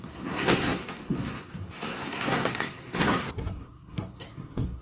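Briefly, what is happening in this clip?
Clear plastic wrapping on a rolled rug crinkling and crackling as it is handled and pulled off.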